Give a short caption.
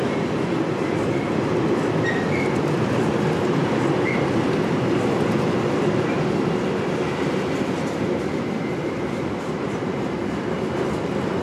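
Cartic articulated car-carrier wagons of a long freight train rolling past close by: a steady, loud rumble and rattle of wheels on the rails that goes on without a break.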